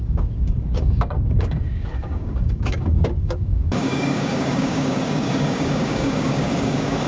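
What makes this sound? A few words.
helicopter turbine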